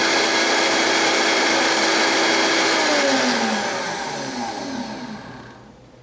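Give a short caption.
Vitamix blender running at high speed, grinding popped popcorn into a fine flour.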